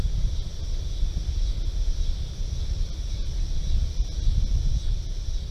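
Wind buffeting the microphone as a low, uneven rumble, over a steady high-pitched insect chorus.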